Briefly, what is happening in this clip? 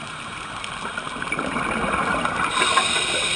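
Scuba divers breathing through their regulators, heard underwater.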